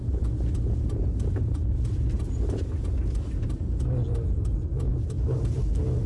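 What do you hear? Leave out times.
Car interior noise while driving: a loud, steady low rumble of engine and tyres on the road.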